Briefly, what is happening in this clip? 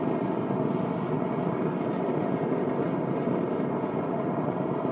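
Propane burner of a small melting furnace firing steadily, a continuous even rush of burning gas.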